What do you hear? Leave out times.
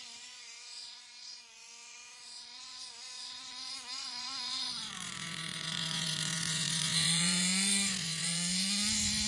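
HPI Baja 5B RC buggy's small two-stroke petrol engine running.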